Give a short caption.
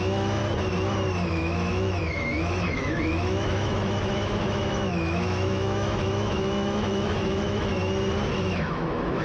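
Drift car's engine held at high revs, heard from inside the cockpit.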